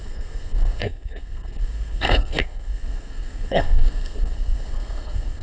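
Nikon DSLR shutter firing: two sharp single clicks, about half a second in and again near the middle, over a low rumble. There are a couple of short voice sounds between them.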